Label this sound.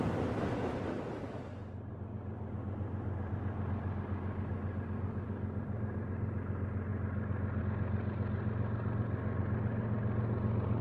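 diesel locomotive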